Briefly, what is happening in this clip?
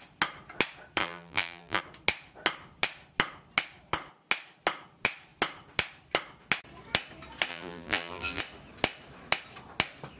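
Hand hammer forging a red-hot steel knife blade on a post anvil.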